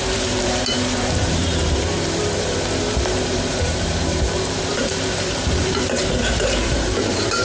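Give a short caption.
Sliced onions sizzling in hot oil in a pressure cooker as they are stirred, frying until translucent. A steady sizzle runs under scattered clicks and taps of the stirring utensil against the cooker.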